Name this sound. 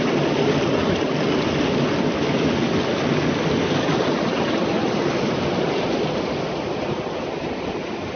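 hot tub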